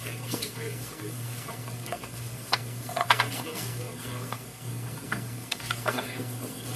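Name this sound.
plastic parts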